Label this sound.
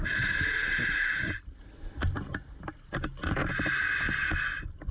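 scuba regulator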